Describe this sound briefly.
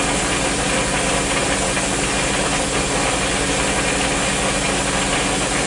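Kitchen tap running into a bucket of ice in two bursts.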